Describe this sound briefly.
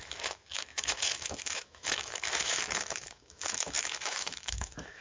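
Clear plastic packaging crinkling and tearing in irregular bursts as a bagged item is handled and opened by hand.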